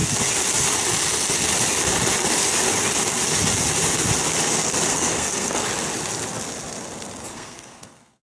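Hamburger patty sizzling on a charcoal grill grate while a spatula presses it down: a steady loud hiss with faint crackles, fading away near the end.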